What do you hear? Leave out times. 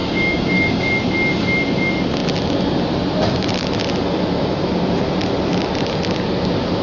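Steady engine and road noise inside a 2018 Gillig Low Floor transit bus under way.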